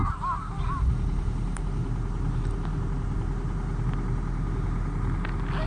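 Birds in a flock calling over one another, fading out about a second in, then the steady low hum of a vehicle engine running.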